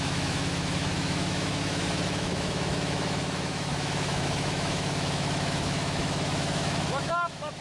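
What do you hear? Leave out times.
Towboat engine running under way.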